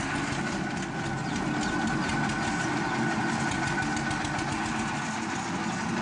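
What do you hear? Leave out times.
Single-cylinder diesel engine of a Thai farm truck running at idle with a steady, rapid knocking clatter.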